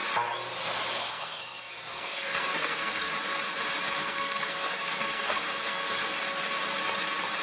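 A motor running steadily with a constant whine over a rushing hiss, with a brief dip about one and a half seconds in.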